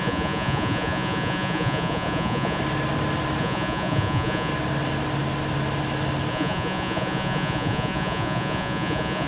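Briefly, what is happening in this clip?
Kubota LX4020 compact tractor's diesel engine running steadily at working speed, driving a leaf-blower attachment, with a steady low hum and a thin constant whine over the engine noise.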